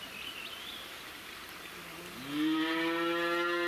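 A calf mooing once, beginning a little over two seconds in: one long call that rises at the start, then holds a steady pitch. It is a calf stranded on the riverbank calling for its mother across the water.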